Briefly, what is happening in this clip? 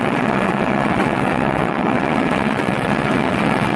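Helicopter engine and rotor noise heard from aboard the helicopter, loud and unchanging, with a steady low hum and a thin high whine.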